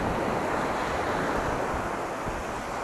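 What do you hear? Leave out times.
Small waves washing up onto a pebble beach, with wind buffeting the microphone.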